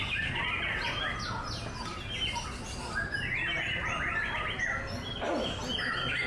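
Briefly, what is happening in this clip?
White-rumped shamas (murai batu) singing together in a contest chorus: a dense mix of overlapping whistled phrases and chattering notes.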